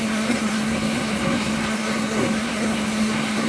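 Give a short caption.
A few knocks and clicks.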